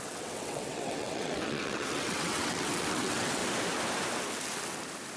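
Sea surf breaking and washing up the shore: a steady, loud rush of water and foam.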